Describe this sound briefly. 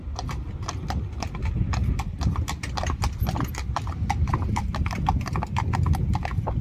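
Hooves of a pair of Friesian horses trotting on asphalt: a quick, steady clip-clop over a low, steady rumble.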